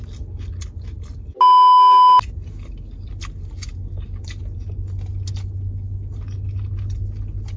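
A loud, steady censor bleep tone lasting under a second, about one and a half seconds in, blanking out all other sound while it plays. Around it, chewing with small wet mouth clicks over a low steady hum.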